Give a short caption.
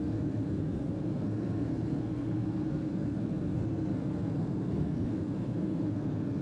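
Steady cabin drone of a Boeing 777-200 airliner in flight, heard from inside the cabin: engine and airflow noise, deep and even, with no changes.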